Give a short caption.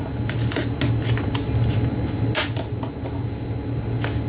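Hands handling a paper card with ribbon and lace on a tabletop: a few soft, scattered clicks and rustles over a steady low hum.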